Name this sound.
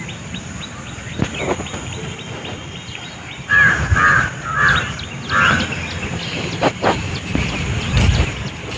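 crow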